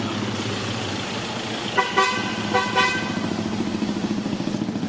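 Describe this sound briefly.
Motorcycle and car traffic passing close by, engines running steadily.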